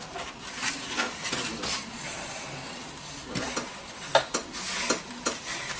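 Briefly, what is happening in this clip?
Masking tape being handled on a balsa model-airplane wing: scattered light taps and rubbing, with short ripping sounds of tape pulled off the roll.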